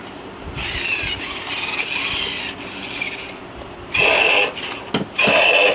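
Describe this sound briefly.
WowWee Spideractor toy robot's geared motors whirring in about five short bursts, with clicks between them, as it moves its arms and body.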